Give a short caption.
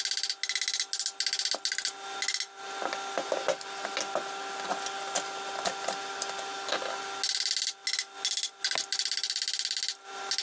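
Plastic housing of a Makita 1902 electric planer being handled and worked apart by hand.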